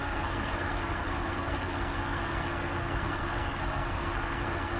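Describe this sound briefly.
Steady low mechanical hum with a faint hiss, the background noise of the room.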